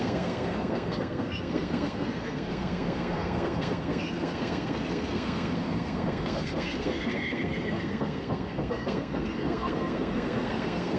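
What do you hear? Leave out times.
Amtrak passenger cars rolling past at speed close to the track: a loud, steady rush of steel wheels on rail with clattering over the rail joints.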